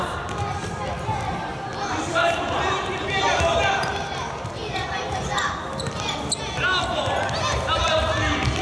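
A futsal ball thudding off players' feet and bouncing on a sports-hall floor, with children and spectators shouting and calling out, all echoing in the large hall.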